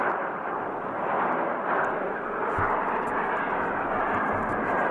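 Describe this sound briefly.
A Canadair CT-114 Tutor jet flying overhead: the steady rushing noise of its single turbojet engine, which holds at a constant loudness throughout.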